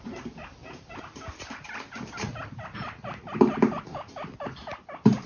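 Guinea pigs moving about on a rug: a rapid, uneven run of faint small ticks, with a louder soft knock about three and a half seconds in and another near the end.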